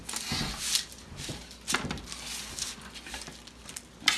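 Metal offset spatula scraping and patting macaroni and cheese across parchment paper on a baking sheet: irregular soft scrapes and taps, with one sharper click near the end.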